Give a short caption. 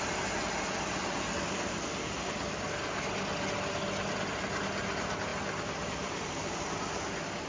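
John Deere 450M round baler running empty off a tractor's PTO, its pickup, rotor and drive turning steadily over the tractor engine's steady running.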